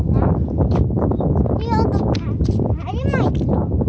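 Gulls giving mewing, cat-like calls that rise and fall in pitch, one about two seconds in and another about three seconds in, over a steady rumble of wind on the microphone.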